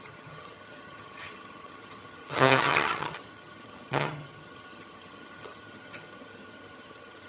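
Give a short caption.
Short bursts of MIG welding.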